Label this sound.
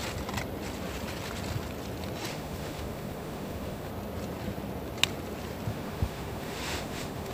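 digging by hand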